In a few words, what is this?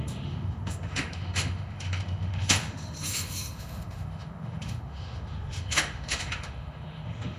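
trailer hitch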